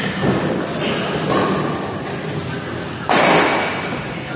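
Badminton rackets striking the shuttlecock during a rally, each hit a sharp crack with an echo from the hall. A couple of lighter taps come early, then two loud hits near the end about a second and a quarter apart.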